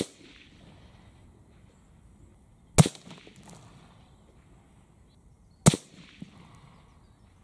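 Three shots from a moderated Benelli Lupo bolt-action rifle in 6.5 Creedmoor, evenly spaced about three seconds apart, each a sharp report with a short echo.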